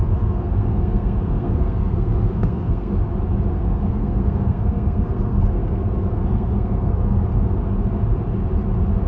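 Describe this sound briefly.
Car driving at highway speed, heard from inside the cabin: a steady low rumble of road and engine noise with a constant hum.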